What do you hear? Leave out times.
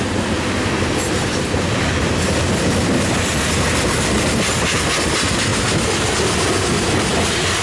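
Loaded coal cars of a Union Pacific coal train rolling past on steel rails: a steady, continuous rush of wheel and rail noise.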